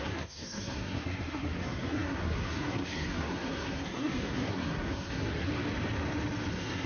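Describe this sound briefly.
Loaded freight cars of a coal train rolling past at close range: steady wheel-on-rail rumble and clatter with a continuous whine running underneath.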